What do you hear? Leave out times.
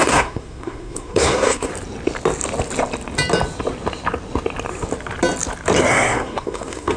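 Fingers mixing rice with nettle dal and scraping a stainless steel plate, with close-miked chewing and mouth sounds.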